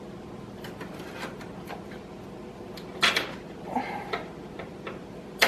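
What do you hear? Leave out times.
PCIe power cables and their plastic connectors handled inside a PC case: irregular clicks, taps and short rustles as the cable is routed to a graphics card.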